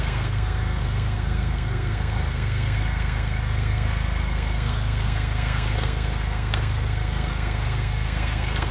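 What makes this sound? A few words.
sprayer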